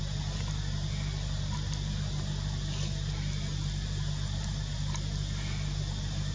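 A steady low mechanical hum, like a running engine or motor, under a constant high thin whine, with a few faint ticks.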